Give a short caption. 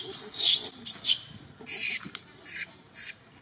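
Baby long-tailed macaque squealing.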